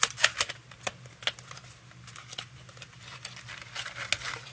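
A box of pencils being opened and handled: several sharp clicks and taps in the first second and a half, then soft rustling and scraping of the packaging.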